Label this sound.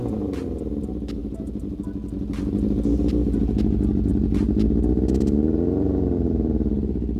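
motorcycle engine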